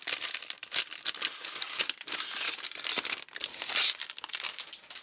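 Clear plastic wrapping crinkling and rustling in a dense run of crackles as a Spellbinders BetterPress press plate is handled and drawn out of it.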